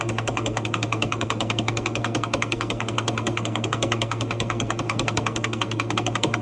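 Computer keyboard's Delete key tapped rapidly and evenly, roughly nine clicks a second without pause: a PC being rebooted with Delete held at a fast tap to enter the BIOS setup before the operating system loads.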